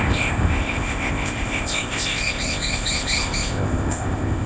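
A bird chirping: a few high notes near the start, then a quick run of about ten repeated chirps in the middle.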